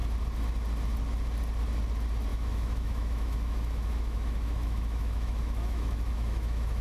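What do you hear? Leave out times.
Piper PA-28-140 Cherokee's four-cylinder Lycoming O-320 engine and propeller running at a steady drone, heard from inside the cabin in flight.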